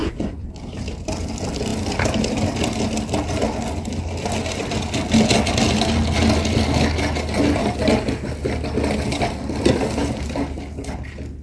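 Paintbrush scrubbing against a rough cement wall in quick repeated strokes, over a low steady hum; the brushing stops about eleven and a half seconds in.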